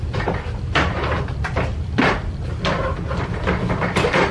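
Plastic bottles and containers being set down and moved about on a metal wire shelf: a handful of separate knocks and clatters, the loudest near the end.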